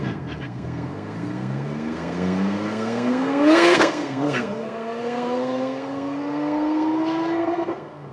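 Boosted Toyota Supra engine accelerating hard on a drag strip. Its pitch climbs steadily, then there is a brief sharp burst about three and a half seconds in. After that the pitch drops and climbs again more slowly in the next gear.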